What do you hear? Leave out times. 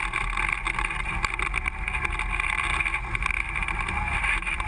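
ATV engine running under way on a dirt trail, its pitch rising and falling with the throttle.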